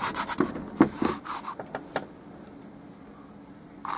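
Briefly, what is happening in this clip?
Paintbrush scrubbing oil paint onto a stretched canvas in bursts of strokes.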